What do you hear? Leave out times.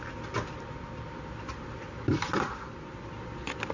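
Handling noise from a handheld camera being moved: scattered knocks and clicks over a steady hiss.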